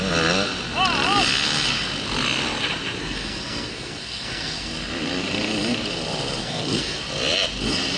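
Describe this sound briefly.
Enduro dirt bike engine revving up and down in repeated bursts as the rider tries to get the stuck bike over a log in deep mud.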